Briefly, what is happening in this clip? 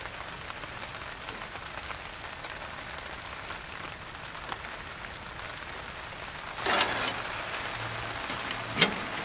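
Steady hiss of heavy rain mixed with sweet potato chunks sizzling in oil under a lid on a camp stove.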